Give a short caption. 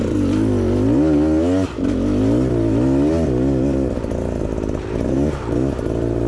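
Off-road motorcycle engine revving up and dropping back again and again.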